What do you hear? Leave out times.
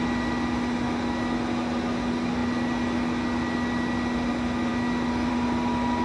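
Robot vacuum cleaner running: a steady whir of its suction fan and brush motors, with a steady low hum under it.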